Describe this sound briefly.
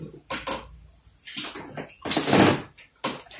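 Close-up eating sounds of someone eating chicken biryani and barbecue.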